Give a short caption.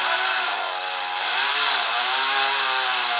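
Two-stroke chainsaw cutting into a tree trunk.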